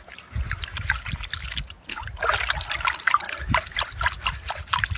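Water sloshing and trickling as a plastic gold pan full of fine gravel is shaken side to side in a tub of water, settling the heavy material and gold to the bottom of the pan. The splashing grows busier about halfway through.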